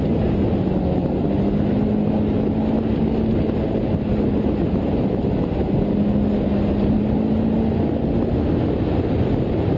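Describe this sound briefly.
Onboard sound of a Westfield clubman car's Honda S2000 four-cylinder engine running at speed under heavy rushing wind noise in the open cockpit.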